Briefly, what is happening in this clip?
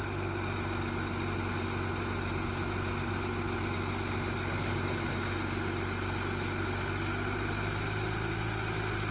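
Idling Cummins 8.3-litre inline-six turbo diesel in a Ford F800 truck, running steadily.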